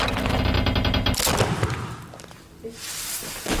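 A rapid volley of sharp hits, like gunfire, ending in one loud impact about one and a half seconds in that rings out and dies away. A low thump comes just before the end.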